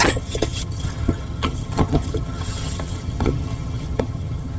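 Scattered light knocks and clicks as a hammer and a cardboard box are handled, about eight in all and loudest just after the start, over a low steady hum.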